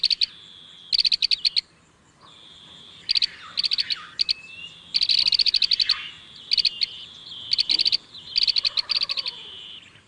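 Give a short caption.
Green bee-eaters calling: bursts of short, rapid trilled chirps, high-pitched and repeated.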